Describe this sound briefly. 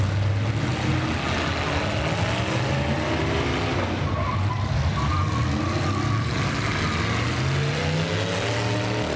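Engines of several full-size derby trucks revving up and down again and again as they reverse and charge at each other.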